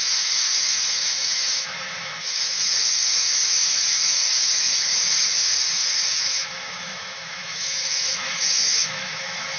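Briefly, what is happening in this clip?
Gas cutting torch hissing steadily as its flame pierces holes through sheet steel.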